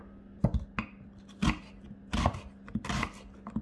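Kitchen knife slicing an onion on a wooden cutting board: a series of sharp, uneven cuts, each knocking against the board.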